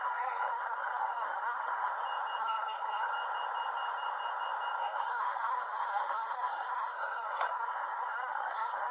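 A model Class 156 DMU's LokSound decoder plays a diesel engine idling steadily through a small megabass speaker, thin and without deep bass. A sharp click is heard about seven and a half seconds in.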